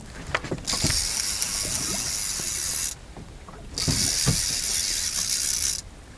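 A multiplier fishing reel being cranked in two spells of a steady gear whir, each about two seconds long, with a short pause between them, while a hooked fish is brought up on a bent rod.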